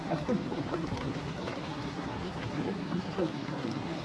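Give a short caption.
Small boat rocking on choppy river water: water lapping and slapping against the hull in a steady wash of small, irregular splashes.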